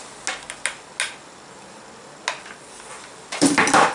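Hands handling a felt scarf and a small doll: a few scattered light clicks and taps, then a denser burst of clicking and rustling near the end.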